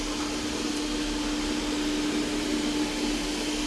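360 S6 robot vacuum cleaner running on parquet, its suction fan giving a steady rushing whir with an even hum underneath.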